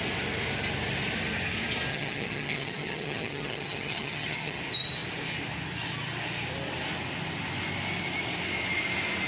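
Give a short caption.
Heavy diesel trucks passing close by on a highway, a steady mix of engine rumble and tyre noise that swells as each one goes past.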